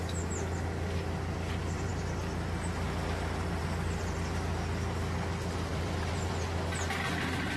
berlin wall route, plaueninsel ferry in the afternoon, 30/08/09